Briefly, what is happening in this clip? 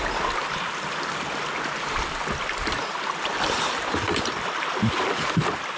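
River water rushing steadily.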